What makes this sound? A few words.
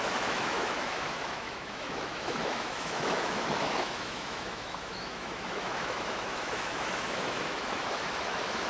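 ocean waves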